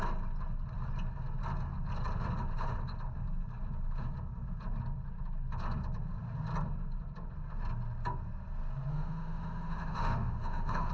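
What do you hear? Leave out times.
Solid-axle-swapped 1990 Toyota 4Runner crawling a rutted dirt trail: engine running at low revs, its pitch rising and falling a little. Frequent knocks and rattles come from the truck bouncing over the ruts.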